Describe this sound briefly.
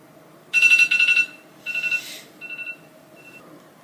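Smartphone wake-up alarm beeping.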